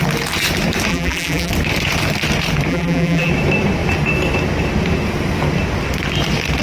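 Plastic Oreo wrapper crinkling as cookies are pulled out and dropped into a small glass blender jar, with light clinks against the glass. The crinkling comes in two spells, one at the start and one again near the end, with a quieter stretch between.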